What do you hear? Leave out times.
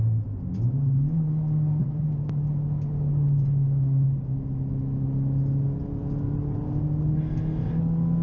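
Honda Civic EG's B18C Type R 1.8-litre VTEC four-cylinder engine running hard around a circuit, heard from inside the cabin.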